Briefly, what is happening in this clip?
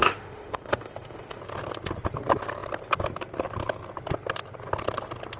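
Hard plastic VFD enclosure being handled.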